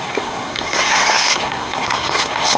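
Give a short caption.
Footsteps through the taiga undergrowth: irregular crackles and snaps of twigs and dry debris underfoot.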